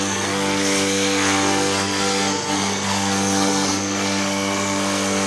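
Wood spindle shaper running with a steady motor hum while its bearing-guided cutter shapes the curved edge of a hand-fed wooden workpiece, giving a continuous cutting noise over the hum.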